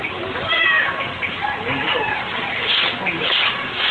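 A short animal call about a second in, then a few scratchy strokes of a short grass broom across a dirt yard near the end.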